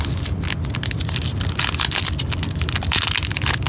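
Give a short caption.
Wrapper of a Panini Contenders football card pack crinkling and tearing as it is ripped open by hand and the cards are pulled out.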